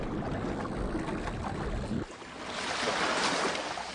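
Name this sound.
waves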